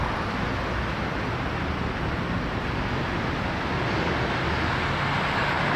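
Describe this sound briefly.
Steady city street traffic: cars and trucks driving along a multi-lane road, with tyre and engine noise.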